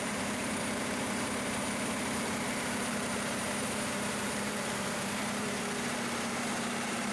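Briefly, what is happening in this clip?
Cummins NTA855-G2 turbocharged 14-litre inline-six diesel engine of a 300 kW generator set running steadily, heard up close through the open enclosure doors.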